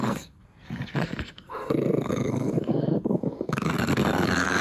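Small long-haired dog growling as a warning while guarding a chew in its mouth from a reaching hand. It comes in three long stretches, the last louder with a higher snarl.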